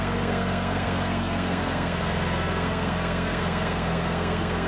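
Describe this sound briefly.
John Deere 420 garden tractor's Onan twin-cylinder engine running steadily as the tractor drives along a gravel driveway.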